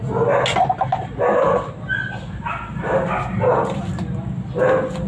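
A dog barking repeatedly, about once a second, with a few sharp clicks in between.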